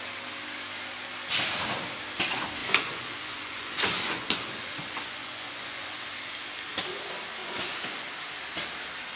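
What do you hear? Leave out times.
ZV-720 vertical powder packing machine running.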